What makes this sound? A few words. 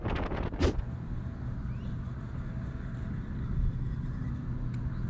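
wind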